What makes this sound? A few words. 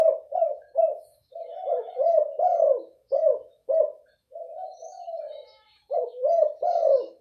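dove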